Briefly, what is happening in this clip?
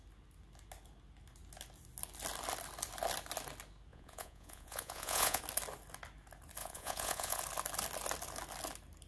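Clear cellophane wrap on a cardboard tea box crinkling and tearing as it is handled and peeled off.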